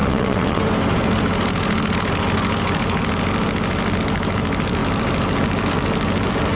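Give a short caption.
Tractor engine running steadily, driving a Mech Maxx TSG61 stump grinder through the PTO shaft while its cutter wheel grinds into a stump.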